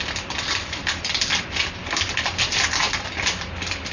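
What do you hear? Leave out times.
Foil trading-card pack being opened by hand and the cards inside, some in rigid plastic holders, being handled: a dense run of irregular crinkling and clicking.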